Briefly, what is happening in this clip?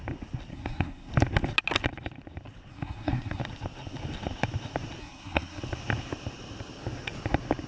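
Wind buffeting a body-worn camera's microphone, with irregular close knocks, scuffs and rustles from a landed shark being handled on the sand.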